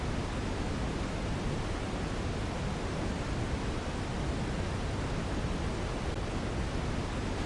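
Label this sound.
waterfall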